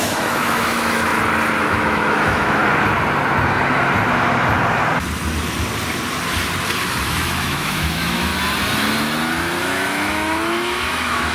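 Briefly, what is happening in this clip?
Sports cars accelerating hard away one after another: a Chevrolet Camaro, a C7 Corvette Z06 and a Porsche 911 Targa, each engine note rising as it pulls through the gears.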